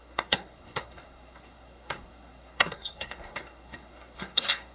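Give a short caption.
A screwdriver backing out the spring-loaded screws of a CPU heatsink: scattered metallic clicks and ticks.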